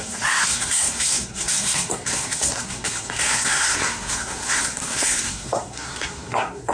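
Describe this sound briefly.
A puppy stirring and getting up in a playpen lined with cardboard.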